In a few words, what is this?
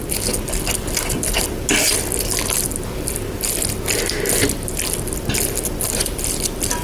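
hand mixing food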